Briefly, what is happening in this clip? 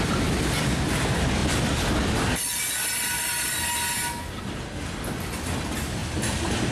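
Loaded-train coal hopper cars rolling past close by, steel wheels on rail giving a steady heavy rumble.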